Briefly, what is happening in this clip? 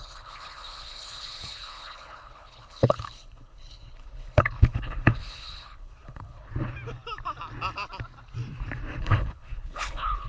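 Seawater sloshing and splashing around a camera held at the water's surface.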